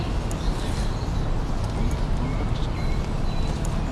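Footsteps on a garden path over a steady low outdoor rumble, with scattered sharp clicks and a few faint, short high chirps.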